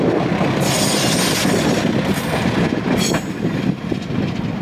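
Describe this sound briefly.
Moka Railway diesel railcar passing close by, its wheels knocking over rail joints with a steady rolling rumble.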